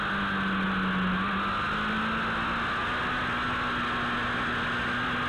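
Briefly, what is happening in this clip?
Motorcycle engine running at speed through a series of curves under heavy wind rush.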